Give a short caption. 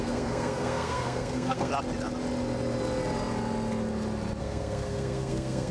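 Suzuki Grand Vitara cross-country rally car's engine heard from inside the cabin, loud and rising and falling in pitch as the car accelerates and lifts off between corners, over road noise.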